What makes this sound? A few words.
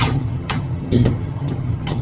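wok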